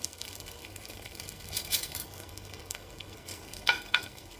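Oil sizzling in a hot nonstick pan as poha-and-semolina vegetable cutlet mixture is put in and shaped into round patties, with a few short clicks and taps against the pan.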